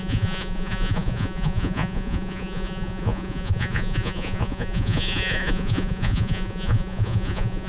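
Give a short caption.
Typing on a computer keyboard: irregular key clicks at an uneven pace, a few louder than the rest, over a faint steady low hum.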